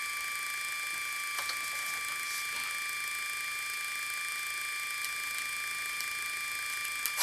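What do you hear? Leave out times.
Aerosol spray can hissing as it sprays adhesive onto a socked foot.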